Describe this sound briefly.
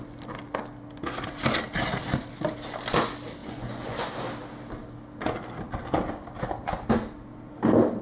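Trading card boxes and packs being opened and handled by hand: cardboard rustling and tearing and card packs crinkling, broken by irregular taps and clicks, with a few short quieter pauses.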